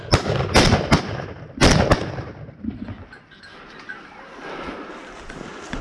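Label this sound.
shotgun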